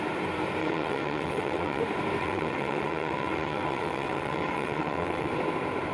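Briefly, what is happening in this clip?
Helicopter's turbine engine and rotor running on the ground: an even rushing noise with a faint steady whine.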